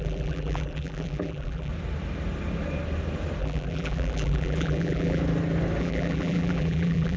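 A few light clicks and ticks of copper winding wire and tools being handled, over a low steady rumble and hum that grows louder in the second half.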